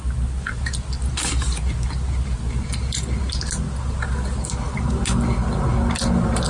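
A person chewing pieces of a crunchy muesli bar of nuts, flakes and corn, with large nut chunks. The chewing is faint, with a scattering of small, sharp crunches.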